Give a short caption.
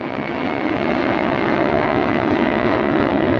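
Jet aircraft engine noise, as when a jet passes overhead.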